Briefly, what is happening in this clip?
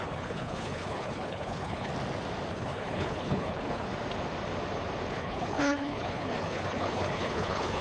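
Diesel tractor-trailers (Freightliner and Western Star semi trucks) rolling slowly past, with a steady engine and tyre noise.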